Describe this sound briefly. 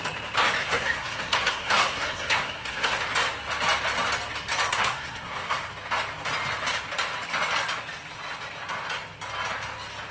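Rapid mechanical clattering and ticking, like gears or a ratchet mechanism running.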